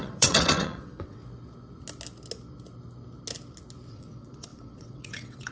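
An egg tapped several times against the rim of a stainless steel frying pan, its shell cracking, then a few quieter clicks as the shell is pulled apart. Under it, a faint steady sizzle of hot olive oil in the pan.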